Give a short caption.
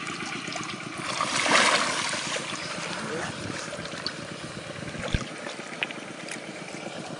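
Shallow river water sloshing and splashing around a wader's arms and hands as he searches the bottom for mussels.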